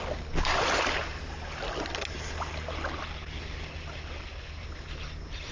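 A short splash on creek water about half a second in, then a single sharp click about a second and a half later; after that only quieter outdoor water sound.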